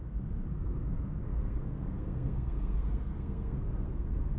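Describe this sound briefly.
Steady low rumble of tyre and engine noise inside the cabin of a moving car.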